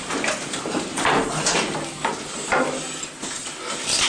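Irregular knocks, clatter and scuffing of players moving with their gear in a cramped space, with a louder rustling burst near the end.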